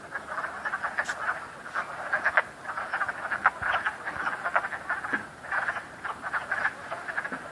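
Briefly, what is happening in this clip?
A chorus of many frogs croaking at once, their short calls overlapping into a dense, continuous clatter.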